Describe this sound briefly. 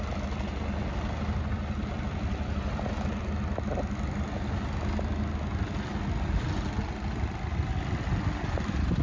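Mercedes Actros 2545 tractor unit's straight-six diesel engine idling steadily.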